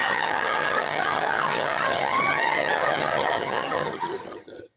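People laughing, a dense wash of laughter that trails off and cuts out near the end.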